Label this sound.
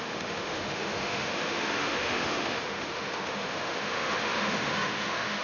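espresso machine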